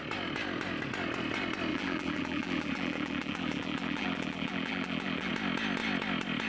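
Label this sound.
chainsaw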